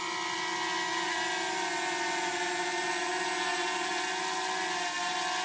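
DJI Mavic Mini drone's propellers whining in flight: a steady hum of several tones that shift slightly in pitch about a second in and again around five seconds in as the motors adjust speed.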